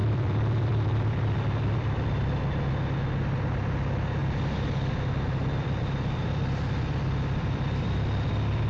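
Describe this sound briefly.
Socata TB20 Trinidad's six-cylinder Lycoming IO-540 engine and propeller heard from inside the cockpit: a loud, steady drone at approach power.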